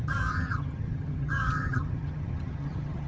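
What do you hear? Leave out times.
A crow cawing.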